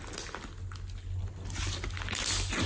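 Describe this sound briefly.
Glossy slime being squeezed, kneaded and stretched by hand, making irregular squishing bursts with short quiet gaps.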